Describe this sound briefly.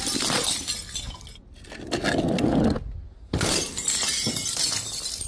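Glass bottles shattering one after another: about four sudden crashes, each trailing off into tinkling shards.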